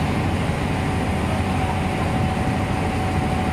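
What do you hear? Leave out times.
Ferry boat under way: its engine running steadily with the rush of water from its wake along the hull, an even, unbroken rumble.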